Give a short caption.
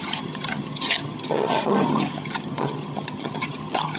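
Golden retrievers chewing raw vegetables: a run of separate sharp, crunchy bites and chews.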